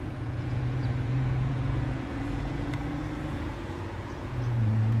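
Steady low engine rumble with a deep hum that fades about two seconds in and swells back near the end.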